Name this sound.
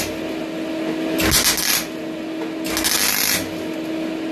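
welder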